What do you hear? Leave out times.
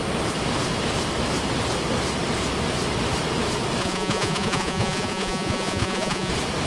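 Heidelberg sheetfed offset printing press running, a steady mechanical rush.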